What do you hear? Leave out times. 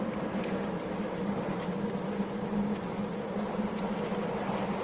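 Steady rushing outdoor noise with a constant low hum and a few faint ticks.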